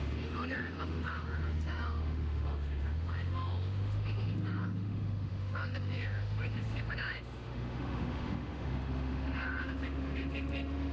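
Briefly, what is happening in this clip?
Motorcycle tuk-tuk engine running under load as the vehicle drives.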